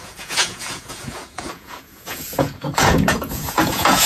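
Aluminium Festool rail square being handled and taken off its aluminium guide rail: a few faint clicks, then from about three seconds in a run of louder metal knocks and scrapes.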